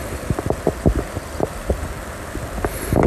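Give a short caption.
Irregular soft taps and knocks from a hand-held phone being handled as it films.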